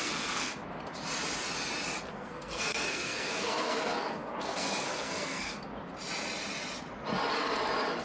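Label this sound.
spray paint can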